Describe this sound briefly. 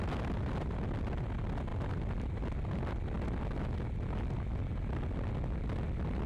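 Wind buffeting the handlebar-mounted microphone of a motorcycle cruising at highway speed, a loud steady rush heaviest in the low end.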